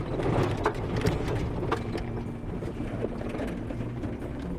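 Cabin noise of a Jeep Wrangler driving slowly over a rough dirt track: a low rumble of engine and tyres with scattered rattles and knocks from the jolting vehicle.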